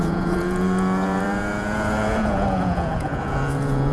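Lambretta TargaTwin 275cc twin-cylinder two-stroke scooter engine pulling under throttle, its note rising for about two and a half seconds, then dropping and settling into a steady lower note for the last second or so.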